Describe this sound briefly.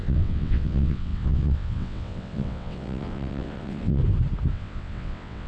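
Wind buffeting an action-camera microphone while skiing downhill, rising and falling in gusts, over the hiss of skis sliding on packed snow.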